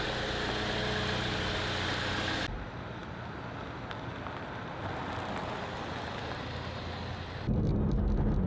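A car's engine and rushing noise, loud and steady, switching abruptly to a quieter, duller noise about two and a half seconds in. Near the end a strong, low, steady pitched sound comes in.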